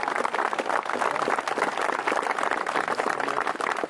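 A crowd applauding, many hands clapping in a dense, steady patter.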